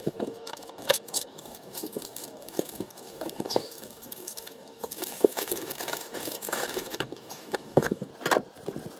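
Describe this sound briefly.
Scattered knocks, taps and scrapes of tools and timber being handled.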